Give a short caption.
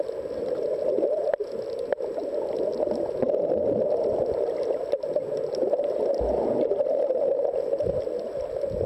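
Muffled underwater noise picked up by a submerged camera: a steady, rushing hum of water with a few brief low thumps now and then.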